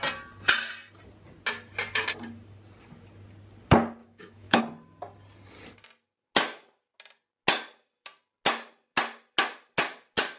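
Thin steel sheets clattering and knocking as they are laid out on a steel bench plate, then a steel panel hammer striking the ground-flush MIG weld seam in a steady run of sharp blows, about two a second. The MIG weld is hard enough that the blows dent the sheet beneath it rather than flatten it.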